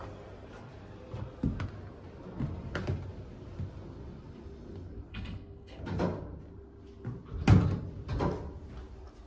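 Inside a KONE TMS 600 elevator car: a run of separate knocks and thuds, door-like, over a low steady hum. The loudest thud comes about three-quarters of the way through.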